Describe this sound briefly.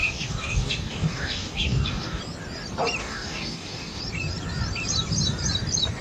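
Wild birds chirping throughout, many short high calls coming in quick runs now and then, over a low rumble that swells a few times.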